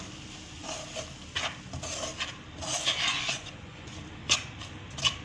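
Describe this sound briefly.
Spatula stirring and scraping semolina through hot ghee in a pan, with irregular clicks and knocks against the pan over a faint sizzle of frying. The semolina is being dry-roasted in the ghee for halwa.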